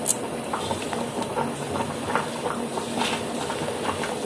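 A hand mixing gram flour into grated pumpkin and potato in a metal bowl: faint, irregular soft rustling and patting as the fingers squeeze and turn the mixture, with one brief sharper click near the start.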